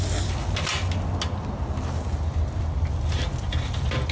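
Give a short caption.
Metal clinks and rattles from handling a wire transfer cage and catch nets, over a steady low rumble.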